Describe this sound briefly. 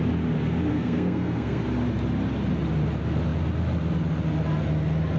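Ferrari sports car engines running at low speed as the cars crawl past one after another, a steady deep rumble. The engine pitch rises briefly a few times.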